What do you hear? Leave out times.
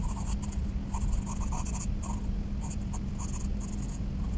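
White pencil scratching on black sketchbook paper in many short, quick strokes, shading a drawing, with a steady low hum underneath.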